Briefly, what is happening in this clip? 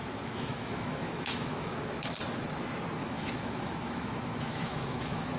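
Snap-off utility knife slicing self-adhesive vinyl sticker film.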